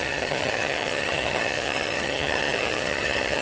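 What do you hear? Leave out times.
Anex electric beater running steadily, its beaters creaming butter and powdered sugar in a bowl.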